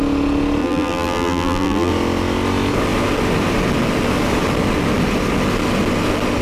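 Suzuki DR-Z400E single-cylinder four-stroke engine running as the dirt bike rides along at speed. About three seconds in, the steady engine note turns rougher and noisier.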